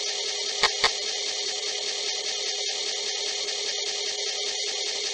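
Commodore floppy disk drive running as a program loads from disk, a steady motor whir with two sharp clicks about half a second in. The sound cuts off abruptly at the end.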